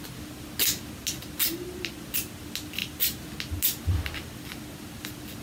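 Ferro rod (flint and steel) being scraped with its small striker: about ten short, faint, high scraping strokes at irregular intervals. The strikes are not throwing sparks.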